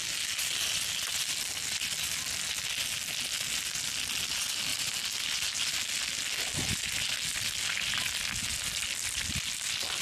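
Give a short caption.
Sausages, sliced potatoes and eggs frying in an aluminium pan, a steady sizzle with fine crackles and pops.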